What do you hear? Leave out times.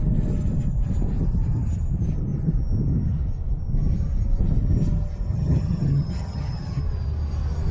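Wind buffeting the microphone. Over it runs the thin, high whine of a radio-controlled electric ducted-fan jet in flight, its pitch stepping and sliding with throttle.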